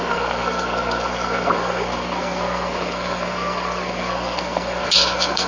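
Aquarium filter and pump running: a steady watery hiss with a low hum. Two brief sharp sounds come near the end.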